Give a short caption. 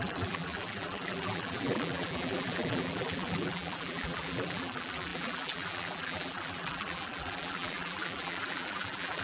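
Steady rain falling in a thunderstorm.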